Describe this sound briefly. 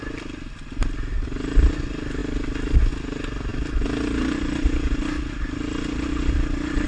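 Beta 450 RR single-cylinder four-stroke dirt bike engine running under way on a rough trail, with thumps and clatter from the bike over rocks and roots.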